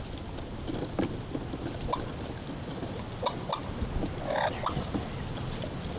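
Turkey clucks: four short, sharp single notes spread over a few seconds, with a brief rougher call between the last two.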